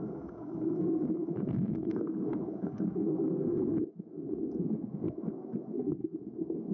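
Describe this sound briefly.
Water moving against an underwater camera while snorkeling: a rough, low rumbling gurgle.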